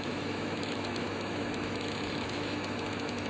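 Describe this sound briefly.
Small receipt printer built into an Indutherm VC 650 V casting machine, printing the casting record: a steady mechanical whirr with fine rapid ticking as the paper feeds out, over a low steady hum.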